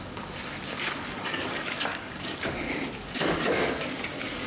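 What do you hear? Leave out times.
Front brake caliper being worked off its brake disc by hand.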